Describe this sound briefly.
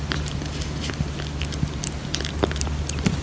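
A cat eating, heard faintly: irregular small wet clicks of chewing and licking over a low steady hum.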